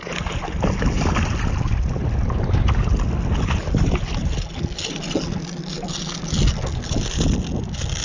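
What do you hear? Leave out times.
Wind buffeting the microphone over the noise of a small boat on the water, loud for most of the stretch.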